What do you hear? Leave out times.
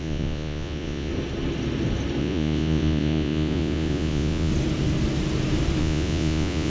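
Tractors and onion harvesting machinery running in a field, a steady engine rumble with wind buffeting the microphone.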